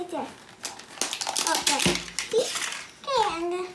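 Crinkling and clicking of a plastic LOL Surprise Confetti Pop ball as it is handled and worked open, loudest in the middle. A child's voice makes short sliding calls at the start and about three seconds in.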